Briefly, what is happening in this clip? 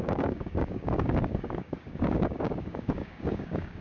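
Wind buffeting the camera's microphone in loud, uneven gusts, with ocean surf beneath.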